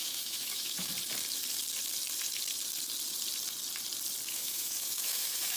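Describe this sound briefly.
Curry paste sizzling as it fries in oil in a pot, stirred with a wooden spoon.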